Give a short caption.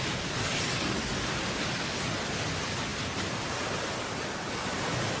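Heavy ocean surf.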